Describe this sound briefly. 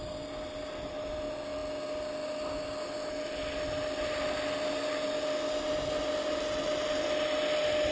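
Whine of a Tamiya CC-01 RC crawler's electric motor and gears at a steady pitch, with a rushing noise behind it, growing steadily louder.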